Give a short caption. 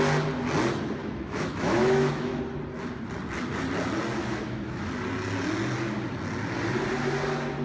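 Carolina Crusher monster truck's supercharged V8 engine revving hard, its pitch rising and falling over and over as the throttle is opened and lifted.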